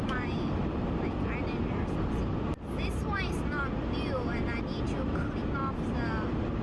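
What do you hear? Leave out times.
Steady road and engine rumble inside the cabin of a moving car, with a person's voice over it.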